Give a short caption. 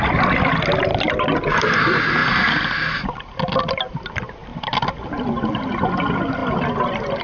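A scuba diver breathing underwater through an open-circuit regulator, with long pauses between breaths.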